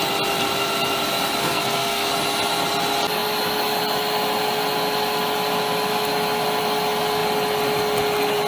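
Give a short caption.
Bosch 2000 W electric meat grinder's motor running steadily with a whine.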